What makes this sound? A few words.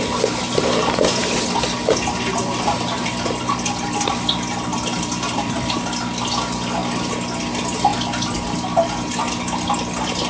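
perler beads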